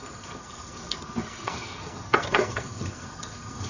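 Kitchen tap running into a sink while dishes are washed, with a couple of sharp clicks about halfway through.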